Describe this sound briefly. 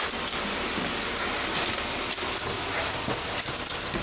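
Footsteps and handheld camera handling: scattered light clicks and taps over a steady hiss.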